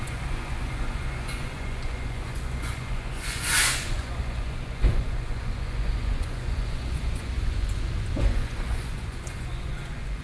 Ln., Sec., Nanjing E. Rd., Songshan Dist. - Traditional markets
Taipei City, Taiwan, 29 October